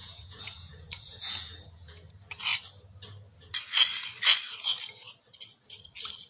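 Spoon stirring and scraping a thick maida and cornflour paste against a ceramic bowl in quick, uneven strokes, beating it smooth into a lump-free coating batter. A low hum runs underneath and stops about halfway.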